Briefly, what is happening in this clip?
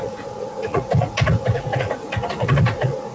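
Typing on a computer keyboard.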